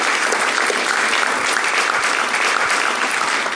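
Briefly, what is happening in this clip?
Audience applauding steadily.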